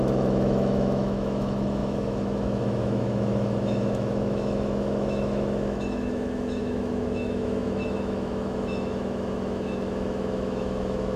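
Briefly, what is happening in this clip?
Semi-truck engines running steadily at highway cruising speed, with tyre and wind noise.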